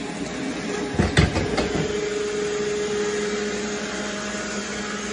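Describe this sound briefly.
Roborock S5 robot vacuum running over carpet, a steady motor and fan hum.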